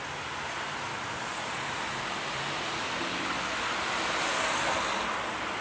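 A road vehicle passing: a rushing tyre-and-engine noise that swells to a peak about four and a half seconds in, then fades.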